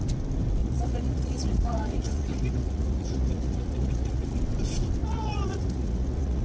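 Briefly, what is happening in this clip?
Steady, loud road and engine noise inside a car cabin at highway speed, with faint scattered voice fragments over it.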